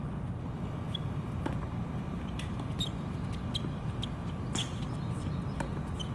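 Tennis ball struck by rackets and bouncing on the court during a point: a few sharp pops, each a second or more apart, over a low steady background rumble.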